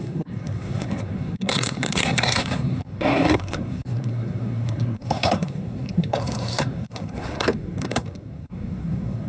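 Rustling and handling noises, then several sharp metallic clinks and clicks as aluminium drink cans are set into a small portable mini fridge.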